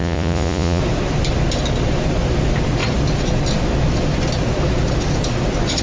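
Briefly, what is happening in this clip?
Small irregular metallic clicks and taps of a thin hand tool working at a threaded post on a vintage shortwave radio chassis, over a steady low background hum.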